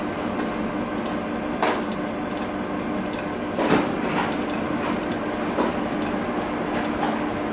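Computer mouse clicking at irregular intervals as letters are picked one by one on a DVR's on-screen keyboard, a few clicks louder than the rest, over a steady low hum.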